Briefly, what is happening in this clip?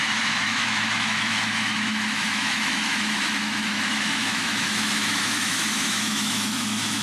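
Boeing 777-300ER's twin GE90 jet engines running at low taxi thrust as the airliner taxis: a steady low drone with a rushing hiss and a faint high whine.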